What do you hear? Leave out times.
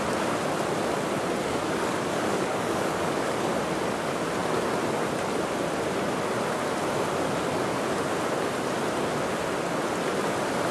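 Mountain river running: a steady, loud rush of fast water.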